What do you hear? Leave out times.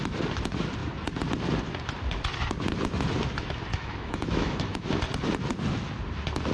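Aerial fireworks display.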